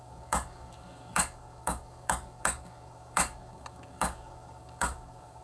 Sound effects > Objects / House appliances
Single ping pong ball hits after serving.